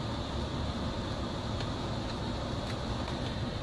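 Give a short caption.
Air-conditioning blower in a Hyundai YF Sonata blowing a steady rush of air through the vents, over the low hum of the idling LPG engine.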